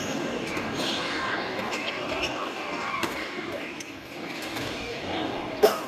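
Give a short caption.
Badminton rally in a large sports hall: sharp racket strikes on the shuttlecock and sneaker squeaks on the wooden court, echoing, over a constant murmur of voices from other courts.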